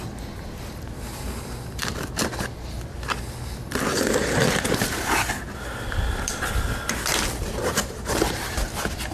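Cardboard shipping box being opened by hand: packing tape being worked off the top seam, with scattered sharp clicks and scrapes and a longer rustle of cardboard, ending with the flaps being folded open.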